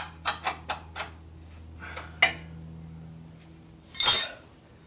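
Metal hand tools and suspension hardware clinking under a Jeep: a quick run of five sharp clicks, another a second later, then a louder metallic clank about four seconds in, over a low steady hum.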